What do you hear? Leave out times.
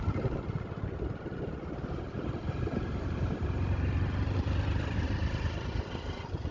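Motorcycle engine running steadily during a ride.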